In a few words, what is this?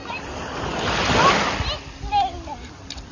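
ocean wave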